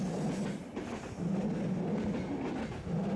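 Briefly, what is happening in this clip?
A Hellenic Railways class 220 diesel locomotive hauling passenger coaches approaches with its engine running steadily and sounds its horn in four short blasts.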